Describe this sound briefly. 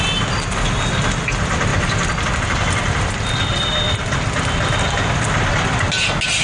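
Roadside street noise: a steady traffic rumble with vehicle horns honking several times, mixed with the running of the gas burner under an iron wok and scattered metal clinks.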